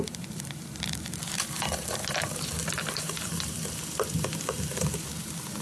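Thick homemade soy milk pouring from a blender jug into a bowl of noodles and ice cubes: a steady soft hiss with scattered light crackles and clicks.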